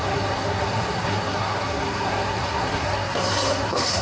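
A wooden spatula stirring broth in a large stainless steel pot over a steady background hiss. Near the end come three quick knocks with a short metallic ring, as the spatula strikes the pot.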